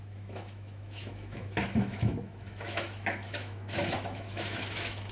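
An electric fan oven switched on, its fan motor setting up a steady low hum, under kitchen clatter of things being knocked and moved about in and around the fridge; the sharpest knock comes about halfway through.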